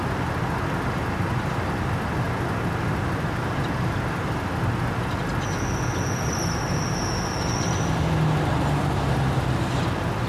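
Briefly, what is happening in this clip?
Steady road traffic noise from passing cars and vans.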